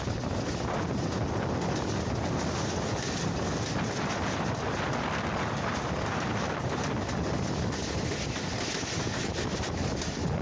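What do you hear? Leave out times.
Pakistan Railways Rehman Baba Express passenger train running at speed: steady rumble and rattle of its coach wheels on the rails.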